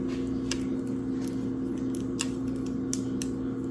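A few small, sharp plastic clicks and taps from handling an insulin pump infusion set and its inserter, spread irregularly over a steady low hum.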